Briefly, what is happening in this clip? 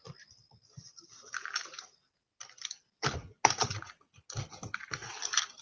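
Cardboard package being handled and cut open with a box cutter: irregular clicks, scrapes and short rasps of blade on tape and cardboard.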